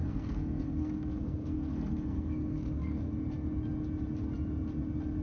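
Airbus A330-900's Rolls-Royce Trent 7000 engines at takeoff thrust, heard inside the cabin by the wing as the airliner lifts off and climbs: a loud, steady low rumble with a steady droning tone.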